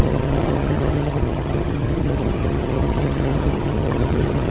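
Steady rumble of a 4WD vehicle running off-road, with wind buffeting the microphone.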